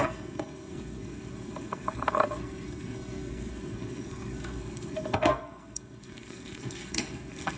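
Metal tongs tossing spaghetti carbonara in a skillet over low heat, over a faint steady sizzle, with scattered light clicks and a clatter of the tongs against the pan about five and a half seconds in.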